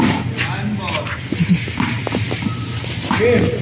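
Tennis ball being hit with rackets and bouncing on a hard court during a rally: a few sharp knocks, the loudest about two seconds in.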